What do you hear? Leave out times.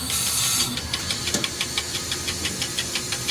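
Cab noise of an FS E.656 electric locomotive running slowly into a station.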